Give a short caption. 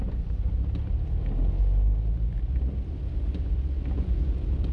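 Car engine and tyres on wet pavement heard from inside the cabin.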